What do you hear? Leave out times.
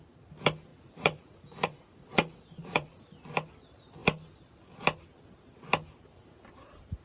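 Kitchen knife chopping onion on a wooden cutting board.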